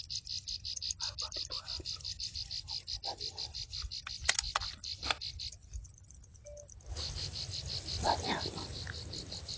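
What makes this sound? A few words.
insect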